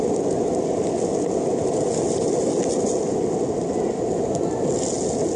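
Longboard wheels rolling over tarmac: a steady rumble with a few small clicks and knocks from the board.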